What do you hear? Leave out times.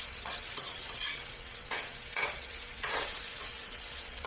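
Ginger sizzling in hot oil in a wok while a small metal ladle scrapes and clicks against the pan.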